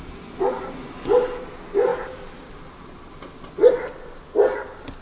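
Police dog barking on its leash: three barks in quick succession, a short pause, then three more.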